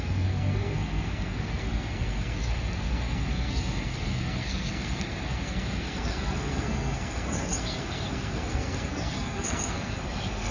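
Outdoor ambience: a steady low rumble and hiss with small birds chirping briefly now and then, more often in the second half.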